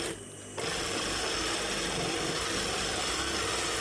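Industrial sewing machine stitching through a folded strip of cloth: a short burst, a brief stop, then one steady run of about three seconds.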